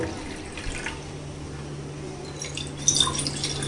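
Cucumber juice being poured into a glass: a faint liquid trickle and drips, a little louder about three seconds in.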